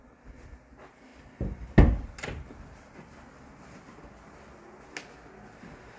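A few dull knocks and thumps, the loudest about two seconds in, then a single sharp click about five seconds in, over low room background.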